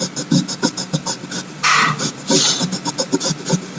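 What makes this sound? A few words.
crayon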